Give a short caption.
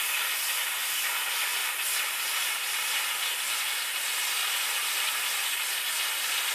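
Plasma cutter cutting through stacked steel plates.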